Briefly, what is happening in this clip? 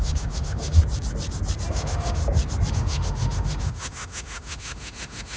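Dried herbs crumbled between rubbing palms.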